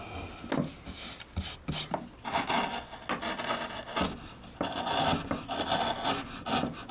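Hand wood-carving gouge cutting into basswood: short, irregular scraping strokes with a few sharp clicks scattered through.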